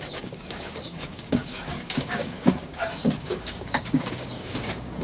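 Small dogs panting and snuffling as they move about close by, with irregular short clicks and scuffs throughout.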